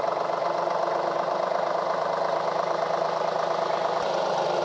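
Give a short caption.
Compact tractor's engine running steadily while its front loader and boom pole lift and carry a bundle of metal roof panels.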